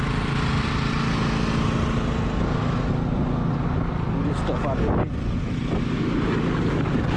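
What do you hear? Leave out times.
An engine running steadily with an even low hum throughout.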